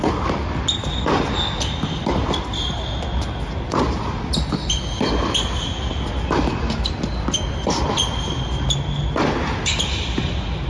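Tennis serve and rally on an indoor hard court: sharp pops of racket strings striking the ball and the ball bouncing, about one every second or so, with short high squeaks of sneakers on the court in between.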